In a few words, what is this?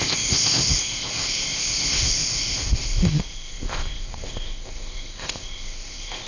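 insects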